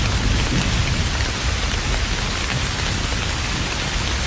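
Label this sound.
thunderstorm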